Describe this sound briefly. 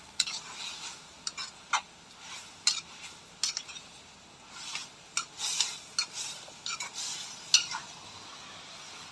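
Steel spoon stirring gongura (sorrel) leaves frying in oil in a kadai, with repeated scrapes and clinks of the spoon against the pan over a low sizzle.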